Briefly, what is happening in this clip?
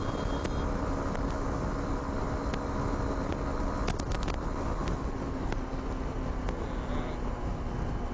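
Motorcycle running flat out at highway speed, around 110–120 km/h: a steady engine note under heavy wind rush on the microphone.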